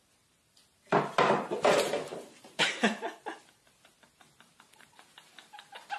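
Household objects clattering and banging for about two and a half seconds as cats knock things about, followed by a run of quick, light taps, about five a second.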